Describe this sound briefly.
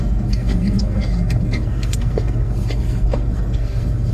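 Steady low hum of a parked car with its engine running, heard inside the cabin, with faint chewing and small mouth clicks of someone eating a hot dog over it.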